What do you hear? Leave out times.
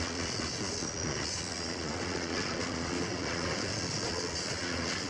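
Loaded coal hopper cars of a CSX freight train rolling past close by: a loud, steady rumble and clatter of steel wheels on the rails, with a thin, steady wheel squeal running through it.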